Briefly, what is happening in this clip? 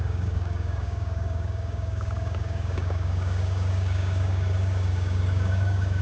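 An engine running steadily at one speed, giving a loud, even low drone.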